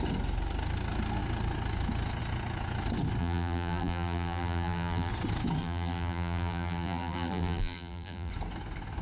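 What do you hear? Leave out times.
Swaraj 843 XM tractor's three-cylinder diesel engine running hard under load as the tractor claws its way up a steep sandy bank with its front wheels lifting.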